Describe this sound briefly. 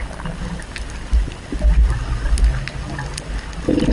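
Scuba diver's regulator exhaust heard underwater.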